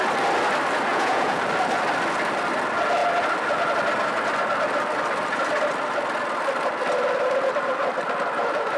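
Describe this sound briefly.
Honda Pro-kart's single-cylinder four-stroke engine heard on board, running steadily with its pitch dipping and rising through the corners.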